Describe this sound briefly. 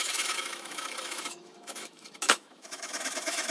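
Bahco ProfCut handsaw cutting the shoulders of a wooden tenon. It makes spells of quick, rhythmic rasping strokes broken by short pauses, with a few sharp knocks in between.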